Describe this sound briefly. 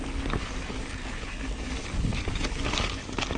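Mountain bike descending a rough trail at race speed: wind buffeting the microphone over a steady low rumble of tyres on dirt, with frequent knocks and clatters from the bike over bumps.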